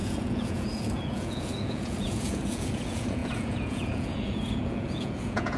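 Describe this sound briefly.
Steady background noise of a street-food stall: a low hum with faint scattered clicks and a few short, faint high chirps.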